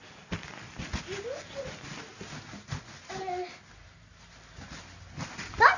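Light knocks and rustling of a small child rolling on a mattress, with a young child's faint short vocal sounds twice, and a louder child's voice near the end.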